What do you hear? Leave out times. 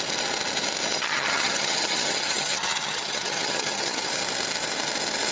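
Stick-welding arc of an E6010 electrode running a downhill root pass on beveled steel plate: a steady crackle and hiss.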